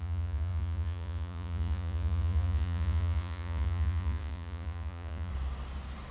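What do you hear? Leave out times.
A heavy road vehicle passing close by.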